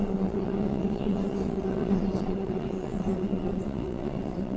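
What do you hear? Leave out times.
Seoul Metro Line 2 subway train running, heard from inside the carriage.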